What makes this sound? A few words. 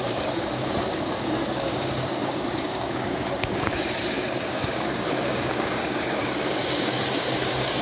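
rushing water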